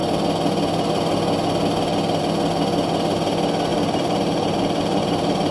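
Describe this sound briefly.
Steady machine hum with hiss, unchanging throughout, made of many steady tones at once.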